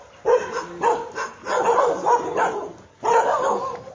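Dogs barking in short, repeated bursts.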